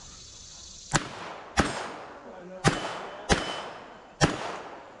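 Five handgun shots in quick succession over about three and a half seconds, a timed string fired at steel targets, with a faint ring of struck steel after a couple of them. A low thump comes right at the start, before the first shot.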